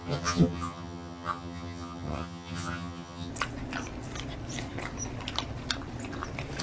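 Beagle chewing on a dog chew worked out of a rubber KONG toy: scattered soft clicks and crunches, with a couple of sharper knocks under half a second in.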